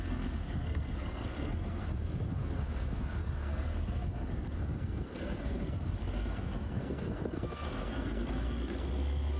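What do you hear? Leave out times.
A Caterpillar 938G wheel loader's diesel engine runs steadily as a deep, loud drone while the machine works.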